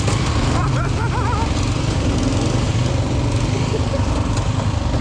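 Engines of an ATV and a Toro riding lawn mower running together, a steady low rumble.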